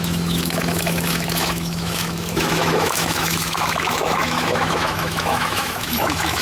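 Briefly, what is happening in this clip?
Dogs wading and splashing in shallow lake water.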